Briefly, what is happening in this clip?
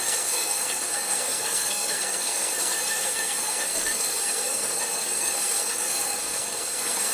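Accu-Turn 8944 brake lathe taking a slow cut on a brake drum: the spinning drum and cutting bit give a steady, even metallic ringing with several high steady tones, over the lathe's running motor.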